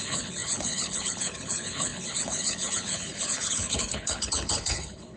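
Wire whisk beating a hot cream sauce in a metal pan, its wires scraping and ticking against the pan in a rapid, steady rhythm, with a few louder knocks between about three and a half and four and a half seconds in. The sauce is stirred continuously so that the hot cream doesn't boil over.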